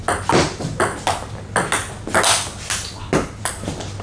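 Table tennis rally: the celluloid ball clicking off bats and table in a quick irregular run of a dozen or so sharp taps, the loudest hit about two and a half seconds in, the taps thinning out after about three and a half seconds as the point ends.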